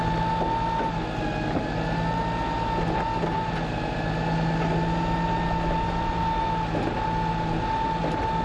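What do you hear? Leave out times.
A Volvo refuse truck's hydraulic side-loader arm lifting a wheelie bin and tipping it into the body, over the truck's diesel engine running. A steady, slightly wavering whine sits over the engine sound.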